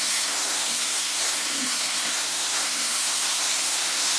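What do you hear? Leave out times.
Steady hiss of room noise around an N gauge model railway layout.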